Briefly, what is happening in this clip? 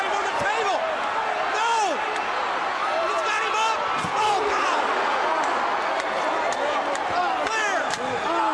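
Arena crowd of many overlapping voices shouting and screaming, with a few sharp slams of a wrestling brawl scattered through.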